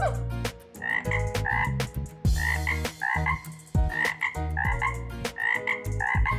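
Tree frog croaking: a run of short calls, often in quick pairs, about two a second.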